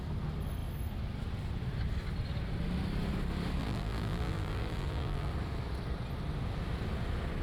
新一點利黃昏市場, Beitun Dist., Taichung City - dusk market
Walking through the dusk market, Air conditioning noise, Binaural recordings, Sony PCM D100+ Soundman OKM II